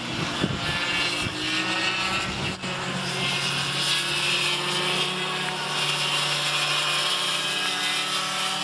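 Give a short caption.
Several cadet go-kart engines racing past on a kart circuit, their high buzzing notes overlapping and gliding up and down in pitch as the karts accelerate and slow for corners.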